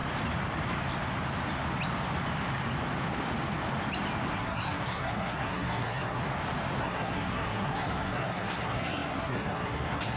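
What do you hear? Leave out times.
Birds chirping over a steady rushing background.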